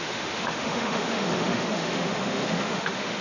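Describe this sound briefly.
Steady rain falling on a shallow puddle and wet grass, with occasional sharp taps of single drops.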